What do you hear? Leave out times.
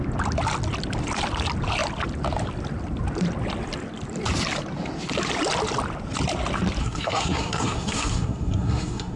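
Water splashing and sloshing against a plastic kayak as a hooked thresher shark is hauled alongside.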